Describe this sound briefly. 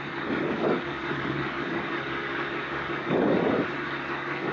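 Citroën C2 R2 Max rally car's engine idling while the car stands still, heard from inside the cabin. It rises and falls a few times in short surges.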